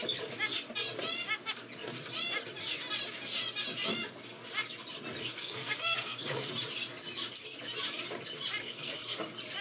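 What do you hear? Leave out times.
Newly hatched zebra finch chicks begging in the nest: a fast, unbroken stream of thin, high cheeps, with light rustling of the nest grass.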